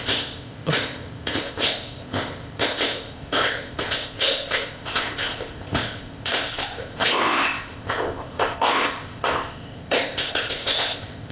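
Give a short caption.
Small metal wrench clicking on a caster wheel's locking nut and against the metal housing of a pressure-washer surface cleaner as the nut is tightened.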